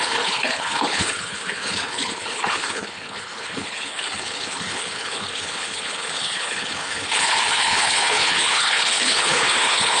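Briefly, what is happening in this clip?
Chicken pieces sizzling as they fry in tomato-onion masala in a steel pot over a high flame, stirred with a wooden spoon, with a few light knocks of the spoon against the pot.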